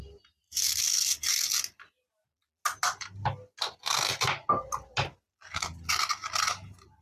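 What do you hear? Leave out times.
Plastic and wooden toy cutting fruit being handled: repeated short rasping rips as the hook-and-loop-joined halves are pulled apart, mixed with clicks and knocks of the pieces and the wooden toy knife against a wooden cutting board.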